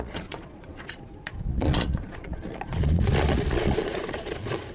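Handling of salvaged wiring: a few knocks of wires and plastic fittings, then a plastic bag rustling and crackling from about three seconds in as the wires are stuffed into it.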